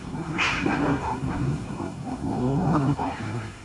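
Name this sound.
animal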